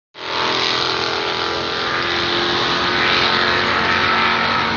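Loud, steady engine noise from drag-racing cars running at the strip, with a steady hum held underneath.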